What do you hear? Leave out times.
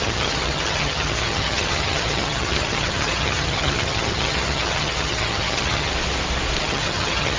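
Steady rain falling, an even hiss of drops with a low rumble underneath.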